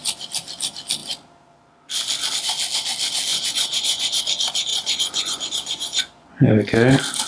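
Brass wire brush scrubbing the dirty electrical terminals of a Lucas dynamo clean, in quick back-and-forth scratching strokes, with two short breaks.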